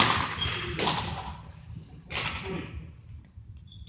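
Badminton rackets striking a shuttlecock in a doubles rally: four sharp hits, roughly a second apart, each ringing on in the echoing sports hall.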